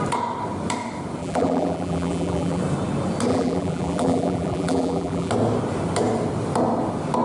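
Cleaver chopping through softshell turtle meat and shell on a thick wooden chopping block: about eleven sharp chops, roughly one every two-thirds of a second.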